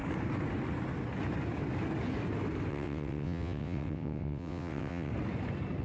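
Steady wind-like rushing noise with no distinct events.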